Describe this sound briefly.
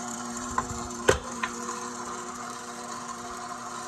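KitchenAid stand mixer motor starting up and running steadily on its lowest speed, its dough hook turning through flour and wet ingredients.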